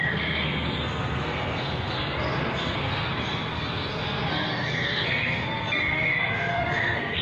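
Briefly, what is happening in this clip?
Birds chirping.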